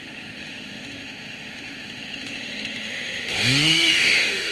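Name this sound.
chainsaw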